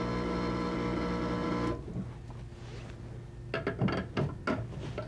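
Rocket Appartamento espresso machine's vibratory pump buzzing steadily as water flushes through the group head in a purge to stabilize the brew temperature. The buzzing stops about one and a half seconds in. A few sharp metal clicks and knocks follow as the portafilter is handled at the group head.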